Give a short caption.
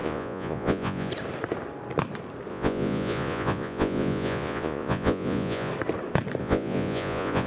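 Weco Sonic Boom consumer firework battery firing: a long run of sharp shots and bursts with a steady hiss between them.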